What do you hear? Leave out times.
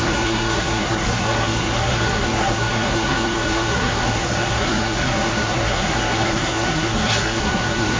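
Septic pump truck's engine and vacuum pump running steadily, drawing out the old septic tank through the suction hose.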